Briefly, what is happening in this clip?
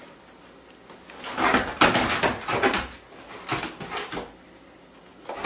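A Bernese Mountain Dog tearing and chewing at a cardboard box, in short irregular bursts of ripping with pauses between.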